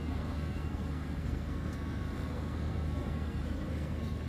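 A large engine running steadily, a constant low drone with no change in pitch.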